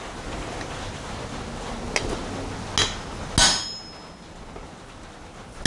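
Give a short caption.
Hammer blows on a handled hot-cut chisel, cutting a red-hot steel bar all the way through on the anvil's cutting table. A few faint taps come first.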